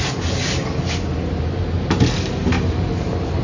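Light, scattered knocks and rubbing from handling an opened crawl space access door, with a short low scrape about two seconds in, over a steady low hum.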